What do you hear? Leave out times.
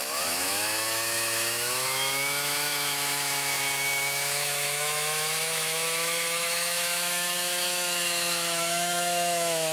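Two-stroke chainsaw in a chainsaw mill, ripping lengthwise through a log under load.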